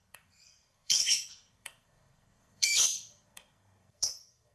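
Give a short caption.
Rosy-faced lovebird (blue colour mutation) giving its 'ngekek' long chatter.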